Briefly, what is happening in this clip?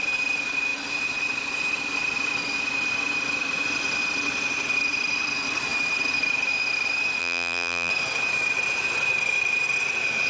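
Engine running at a steady speed, not revved, with the steady high whine of a gear-driven Paxton Novi 1000 centrifugal supercharger over the 4.6-litre V8.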